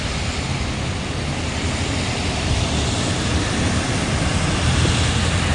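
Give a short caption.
A procession of tow trucks (wreckers and a flatbed) driving past one after another: engines running and tyre noise on the wet road, swelling and fading as each truck goes by.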